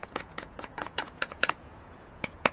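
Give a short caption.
Sharp clicks and knocks of hand work with a hand-cranked aluminium meat grinder and a wooden spatula.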